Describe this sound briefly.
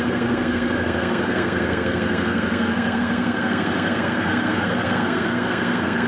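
2013 Harley-Davidson Night Rod Special's liquid-cooled Revolution V-twin, fitted with a Vance & Hines exhaust, idling steadily just after being started.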